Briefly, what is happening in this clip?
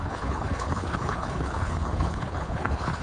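Car driving along a road: a steady rumble of tyres and engine with a light crackle of grit under the wheels.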